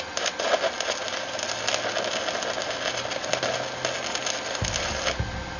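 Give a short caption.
Stick (MMA) arc welding on a steel pipe: the arc crackles and sizzles steadily, with many sharp pops through it.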